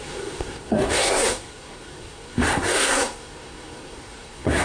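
Cleaver cutting strips of soft dough on a wooden cutting board. Three strokes about two seconds apart, each a knock of the blade on the board followed by a short rasping scrape.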